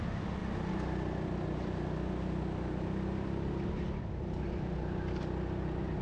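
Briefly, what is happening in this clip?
Go-kart heard from on board at racing speed: its motor runs steadily, its pitch climbing gently.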